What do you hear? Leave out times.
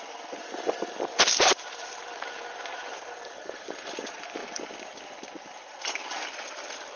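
Motorcycle engine running while riding.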